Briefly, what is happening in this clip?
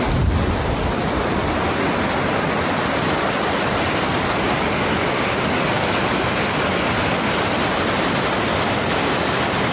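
Floodwater of a small stream swollen 7 to 9 feet deep by a sudden heavy rain, rushing past trees in a steady, dense rush of water.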